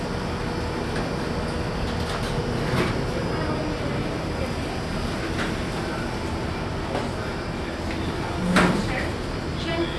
A&W, Calgary, AB, Canada - A&W